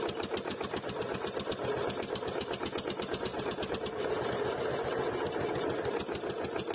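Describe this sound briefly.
Fishing boat's engine running steadily with a fast, even beat.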